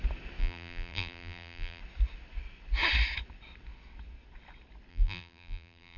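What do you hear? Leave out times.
Sea water churning around a GoPro in its waterproof housing, heard muffled, with constant low thumps and knocks against the case.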